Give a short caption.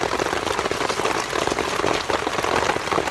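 Steady rain falling on a tarp and the wet ground around it: an even hiss of many small drops that keeps up without a break.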